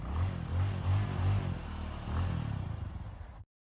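A motor running, its pitch wavering up and down, cut off abruptly near the end.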